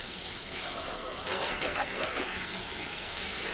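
Egg-curry gravy simmering in a frying pan: a steady, quiet bubbling hiss with a few faint pops.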